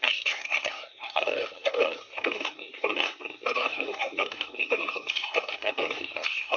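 Ice coated in matcha tea powder being bitten and chewed: a steady run of crisp cracking crunches, several a second.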